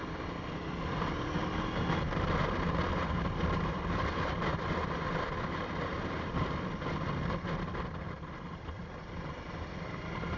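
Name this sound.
motorcycle engine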